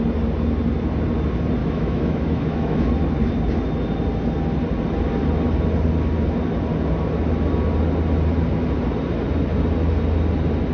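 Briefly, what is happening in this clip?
Cabin noise of a Seoul Subway Line 1 electric commuter train running at speed: a steady rumble from the running gear on the rails with a low droning hum.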